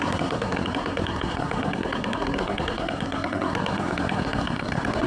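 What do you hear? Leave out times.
A 2-stroke bicycle engine kit on a beach cruiser runs under way with a fast, buzzing chainsaw-like firing note.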